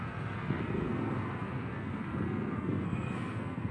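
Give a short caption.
Steady engine and road noise of a moving motor vehicle in street traffic.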